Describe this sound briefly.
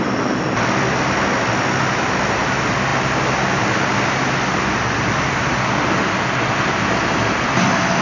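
Lockheed C-130H's four Allison T56 turboprop engines running, a steady propeller drone under a high-pitched turbine whine.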